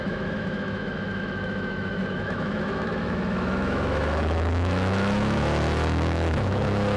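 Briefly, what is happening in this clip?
Triumph Sprint's three-cylinder engine running steadily at a light cruise.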